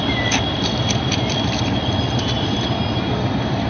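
Passenger train coaches rolling past on the track with a steady low rumble. A quick run of sharp wheel clicks and clatter comes in the first couple of seconds.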